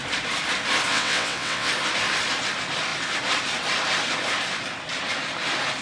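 Dry macaroni pouring from a cardboard box into a pot: a steady rattling stream of tiny clicks that thins out near the end.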